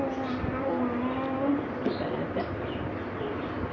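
A voice singing long, drawn-out notes with short breaks, with a few light knocks in between.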